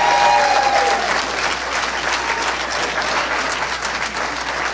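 Audience clapping, loudest in the first second or two.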